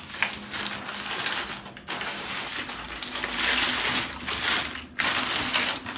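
Paper burger wrapper crinkling and rustling as it is unwrapped by hand, in several bursts with short pauses about one and a half and four and a half seconds in.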